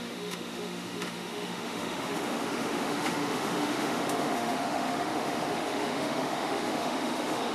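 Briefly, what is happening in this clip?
Fedders 7500 BTU window air conditioner's compressor running with a steady hum, its fan switched off.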